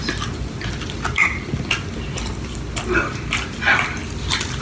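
A person chewing pepperoni pizza close to the microphone, with scattered wet mouth clicks; one sharp click about a second in is the loudest.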